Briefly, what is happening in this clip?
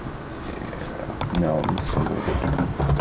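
Sharp clicks of a computer mouse and keyboard.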